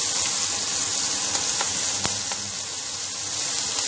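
Chopped onion sizzling in melted butter in a frying pan: a steady hiss with a few small pops, the sharpest about two seconds in.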